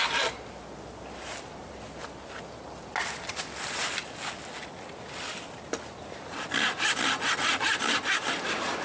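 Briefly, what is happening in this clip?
Hand saw cutting through an oak branch laid across a stump, in quick, steady back-and-forth strokes.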